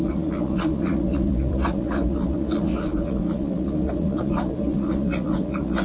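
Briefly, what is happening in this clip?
Close-miked chewing and crunching of crispy fried chicken: many small crackling clicks.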